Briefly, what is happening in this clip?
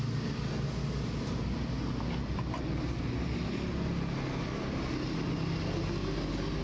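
Steady rumble of road traffic close by, mostly engine hum from passing vehicles, with no clear breaks.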